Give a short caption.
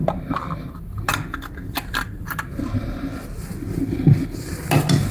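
Scattered light clicks, taps and scrapes of a small plastic instrument case being handled, unscrewed and pried open on a silicone work mat.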